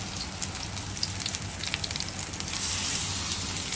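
Spice-marinated fish pieces shallow-frying in hot oil in a pan: a steady sizzle with a constant crackle of small pops.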